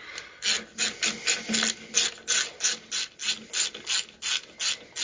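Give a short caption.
Hand ratchet and socket running in the cylinder-head bolts on a Briggs & Stratton overhead-valve engine.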